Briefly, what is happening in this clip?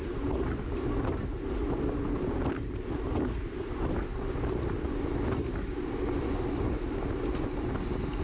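Loud, steady wind buffeting the microphone of a camera on a racing bicycle at speed, a dense low rumble with small knocks and rattles throughout.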